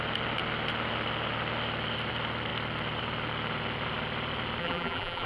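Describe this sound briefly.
Steady drone of a high-wing light aircraft's engine and propeller, heard from inside the cabin in flight.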